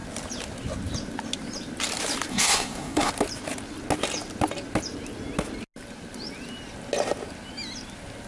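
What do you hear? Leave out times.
Scattered clicks, taps and rustles of hands handling a woven basket and a metal pot of small shrimp on dry leaves, a few of them sharp and loud.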